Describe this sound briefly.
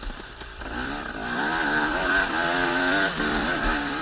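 Dirt bike engine heard from on board while riding, revving up and down again and again with the throttle.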